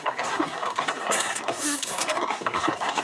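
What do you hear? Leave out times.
Economy 4 HP hit-and-miss gas engine running close up, a dense steady mechanical clatter from its moving parts.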